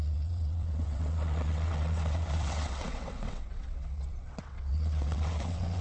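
Off-road 4x4's engine revving under load as it is driven forward and back in soft snow to get unstuck. It pulls hard for about three seconds, eases off, then pulls again from about four and a half seconds in, the note rising slightly near the end.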